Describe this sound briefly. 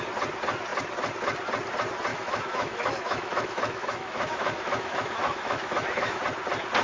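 Vintage tractor engine idling with a steady, even beat.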